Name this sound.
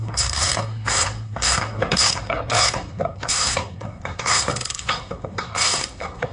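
ratchet wrench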